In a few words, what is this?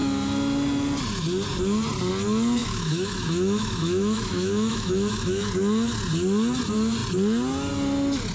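snowmobile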